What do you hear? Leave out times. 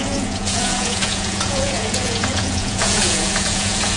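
Hot oil sizzling in a kadai as onions and spices fry, with light clicks of a steel spatula against the pan and bowl as ground spice paste is scraped into the oil. A steady low hum runs underneath.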